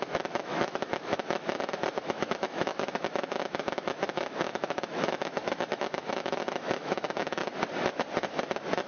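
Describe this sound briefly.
Daylight fireworks bursting overhead: a dense, unbroken rattle of sharp cracks and bangs that keeps going without a pause.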